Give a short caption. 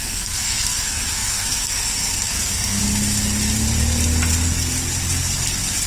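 An egg frying on a hot flat-top griddle, with a steady sizzle.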